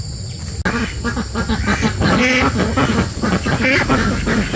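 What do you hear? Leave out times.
A steady, high-pitched chorus of crickets and other insects.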